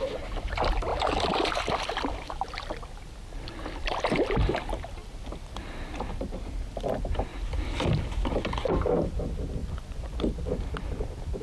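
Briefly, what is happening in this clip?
Water splashing and handling noises as a small tuna is lifted from the water into a plastic kayak and unhooked from a metal jig.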